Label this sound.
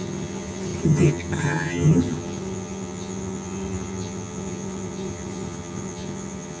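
mains hum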